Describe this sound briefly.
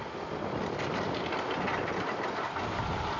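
Heavy tracked earthmoving machinery working: diesel engine running under load with clanking and clatter from the steel tracks, the level swelling and easing as the machine works.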